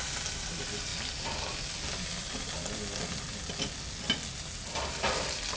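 Shrimp sizzling in hot oil in a pan, a steady hiss with a couple of light clicks about three and a half seconds in.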